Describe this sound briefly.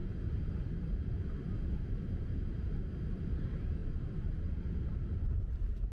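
Steady low rumble inside the cabin of a Boeing 787-8 airliner as it rolls along the runway and taxiways after landing, with engine noise and wheel rumble mixed together.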